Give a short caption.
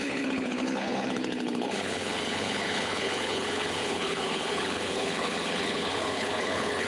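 Two-stroke carving chainsaw running and cutting into wood, its engine revving up and down again and again as the chain bites and eases off.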